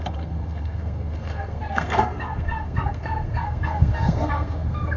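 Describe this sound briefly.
Domestic fowl calling.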